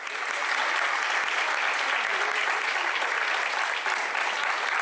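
Audience applauding steadily, the clapping rising in over the first half-second.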